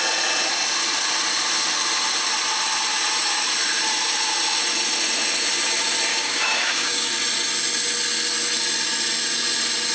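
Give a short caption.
CNC router spindle with a tapered ballnose bit running steadily.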